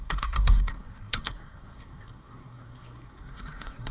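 Computer keyboard being typed on: a handful of sharp key clicks in the first second and a half, then only a few faint taps, over a low steady hum.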